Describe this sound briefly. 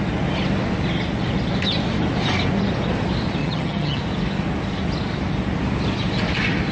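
Small birds chirping faintly here and there over a steady low background hum.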